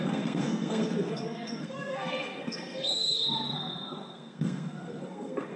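Basketball dribbling and knocks on a sports-hall floor with short sneaker squeaks and shouting, then a referee's whistle blast of about a second, halfway through, the loudest sound; one sharp bang of the ball follows shortly after.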